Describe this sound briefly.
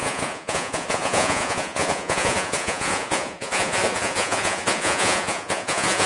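Firecrackers exploding at ground level in a rapid, continuous rattle of sharp bangs, like machine-gun fire.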